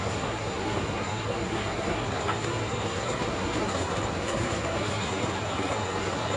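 Diesel locomotive running through a rail tunnel, heard from inside the cab: a steady low engine drone under continuous wheel-and-rail noise, with no change in speed or level.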